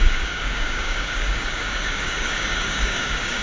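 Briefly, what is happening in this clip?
Rushing river water over rocks, a steady hiss, with low rumbling wind on the microphone from riding.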